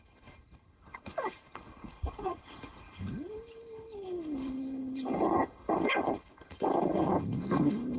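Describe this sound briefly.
Small fluffy puppy barking sharply a few times.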